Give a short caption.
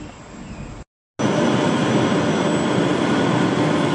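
Gallus R 200 B label printing press running.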